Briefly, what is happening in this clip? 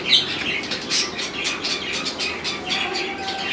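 Birds chirping and squawking in many quick, short, high calls, repeating irregularly.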